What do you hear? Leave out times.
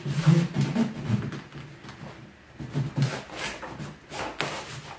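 Stiff self-adhesive wallpaper being handled and pressed onto a ceiling: irregular crackling, rustling and light knocks of the paper and its roll.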